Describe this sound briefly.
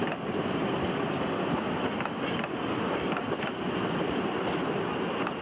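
Narrow-gauge Ffestiniog Railway passenger carriages rolling steadily past at low speed, their wheels rumbling and clicking on the rails.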